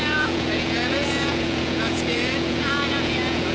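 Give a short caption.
Steady drone of a light plane's piston engine and propeller heard from inside the cabin, holding at an even pitch through the climb, with indistinct voices under it.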